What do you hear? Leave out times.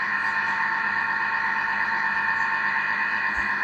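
Thermomix TM6 motor running its butterfly whisk at speed 3 and beating egg whites into meringue: a steady whirring whine, with a few faint light ticks over it.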